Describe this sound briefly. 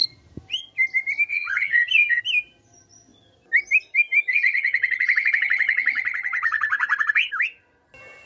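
White-rumped shama singing: long, rapid rattling trills, several sliding down from high to low and one rising, broken by short, sharp whistled notes.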